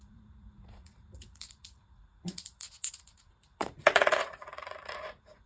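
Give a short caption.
Two small dice rattled in a hand.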